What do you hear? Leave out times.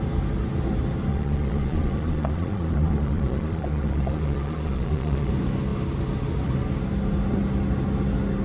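Motorboat engine running steadily under way, a constant low hum over the rush of wind and water past the open cockpit.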